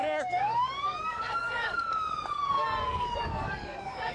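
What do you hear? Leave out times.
A group of students chanting 'Donate your organs, let's go' together in repeated bursts, punctuated by hand claps.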